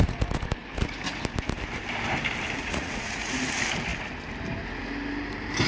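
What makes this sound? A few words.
construction machinery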